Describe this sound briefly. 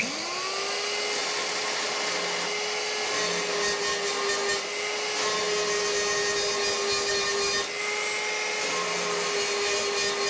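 Black & Decker power file (a narrow belt sander) running steadily while sanding paint off the metal case around a terminal, to get bare metal for a good connection.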